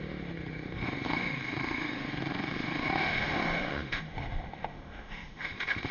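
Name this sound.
motorcycle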